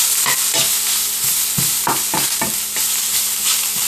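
Sliced shallot and shiitake and wood ear mushrooms sizzling in hot oil in a pan, a steady hiss, with irregular clicks of a utensil stirring against the pan.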